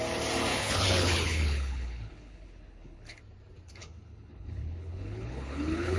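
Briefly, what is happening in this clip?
A motor vehicle's engine revving.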